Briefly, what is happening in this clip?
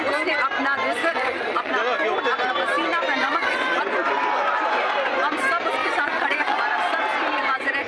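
A woman speaking into close microphones, with other voices chattering around her in a dense crowd.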